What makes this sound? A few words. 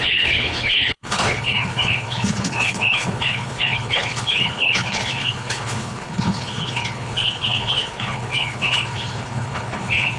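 bird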